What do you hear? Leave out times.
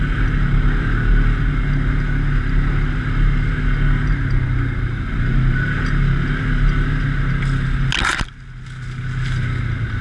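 A vehicle engine running steadily, its pitch drifting slightly up and down.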